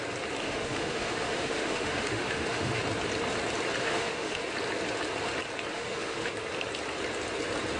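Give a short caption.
Heavy rain pouring steadily: a dense, even hiss of falling water.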